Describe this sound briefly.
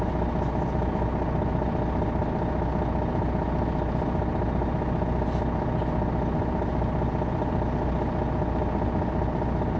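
Detroit Diesel Series 60 inline-six diesel of a 2001 MCI D4000 coach running steadily: a constant drone that holds the same pitch and loudness throughout.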